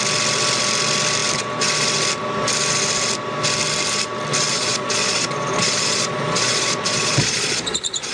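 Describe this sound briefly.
Metal lathe spinning a pair of 3D-printed plastic bevel gears at about 800 RPM: a steady mechanical whirring with a thin high whine.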